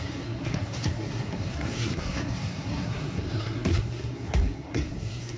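Three sharp knocks close together, from the dinette bench's lift-up seat panel and cushion being handled and set back in place, over a steady low hum.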